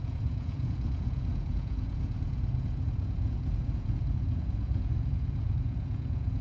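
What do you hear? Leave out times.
Buell X1's air-cooled 1203 cc V-twin idling steadily through a Vance & Hines exhaust.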